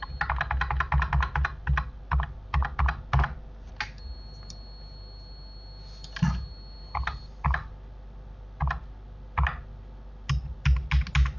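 Computer keyboard keys being struck: a quick run of keystrokes, then scattered single taps with pauses, and another quick flurry near the end. These are hotkey presses while modelling in Blender.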